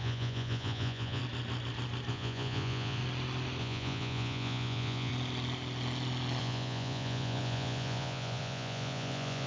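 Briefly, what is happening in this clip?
Ford TW-20 pulling tractor's turbocharged diesel engine running hard under full load as it drags the weight sled.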